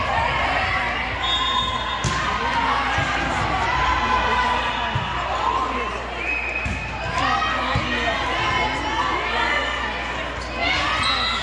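Volleyball players and spectators shouting and cheering during play, with scattered thuds of the ball being hit, in a large gym hall.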